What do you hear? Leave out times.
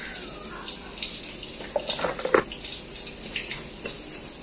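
Tofu deep-frying in hot oil: a steady sizzle with fine crackling.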